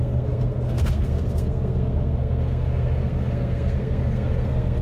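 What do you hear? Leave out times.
Scania OmniCity single-deck bus heard from inside the passenger cabin while under way: a steady low engine drone whose pitch rises and falls as the bus speeds up and slows. A few light clicks and rattles come through.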